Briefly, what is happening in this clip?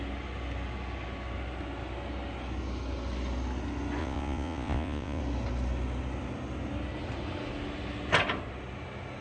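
Caterpillar 312 hydraulic excavator's diesel engine running steadily as it digs earth, with a humming tone that comes and goes as it works.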